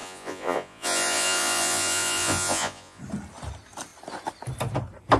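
Cordless drill running for about two seconds, driving a screw into a wooden frame, then stopping. Scattered light knocks follow, and there is a sharp click near the end.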